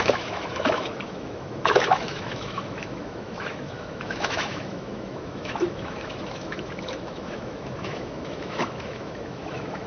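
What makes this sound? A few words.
water splashing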